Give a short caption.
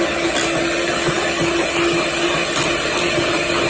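Electric hand mixer running steadily, its beaters whipping mashed potatoes in a pot: an even motor hum with a whirring swish, and a few sharp clicks.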